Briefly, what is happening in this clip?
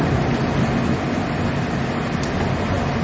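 Thunder.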